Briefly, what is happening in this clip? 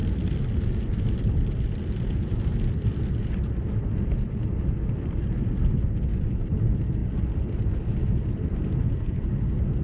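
Steady low rumble of a car driving on a wet road, its engine and tyres heard from inside the cabin.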